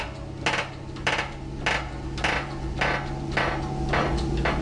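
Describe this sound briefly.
Hand-pumped hydraulic shop press being worked to push a pinion gear down through its bearing in a bearing splitter.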